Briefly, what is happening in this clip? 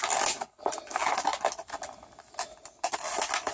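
A diecast toy car's plastic blister packaging being cracked and torn open by hand, in irregular spells of crinkling, crackling plastic and sharp clicks with short pauses between.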